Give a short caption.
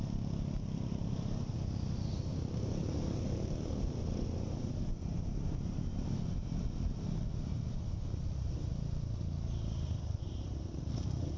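Motorcycles riding on the road: engines running at road speed with wind noise over the rider's microphone. The engine pitch rises and falls a little as throttle changes.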